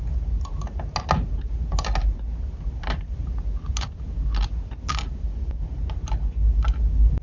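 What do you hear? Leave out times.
Light, scattered clicks and taps of small metal tweezers against a tiny glass jar as jelly sweets are dropped in one at a time.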